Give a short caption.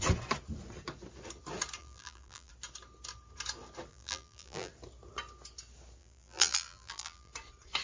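Hand tools working on a furnace draft inducer motor's sheet-metal parts: irregular metal clicks, clinks and scraping as a screwdriver backs screws out of the mounting plate.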